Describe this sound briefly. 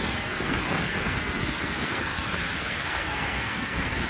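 Steady rushing noise of storm wind and rain, with wind buffeting the microphone.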